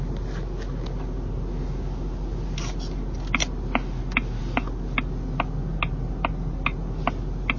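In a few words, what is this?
car buttons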